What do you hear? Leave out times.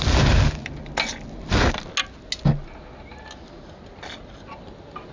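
Aerosol can of WD-40 penetrating oil spraying onto rusted hex bolts.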